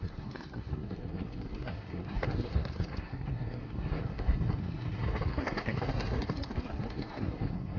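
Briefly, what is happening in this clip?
Wind buffeting the camera microphone over the rumble and crackle of mountain bike tyres on a dirt singletrack at speed, with small clicks and rattles from the bike throughout.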